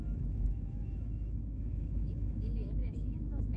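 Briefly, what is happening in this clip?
Steady low engine and tyre rumble of a car driving slowly on city streets, heard from inside the cabin.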